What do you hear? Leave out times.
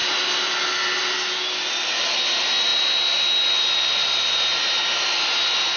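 Circular saw fitted with an aluminum-cutting blade running and cutting through thin 0.040-inch (18-gauge) aluminum sheet.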